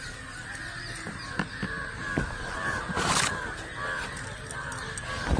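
Crows cawing repeatedly, with a few knocks and rubbing from the handheld phone being moved, the loudest about three seconds in.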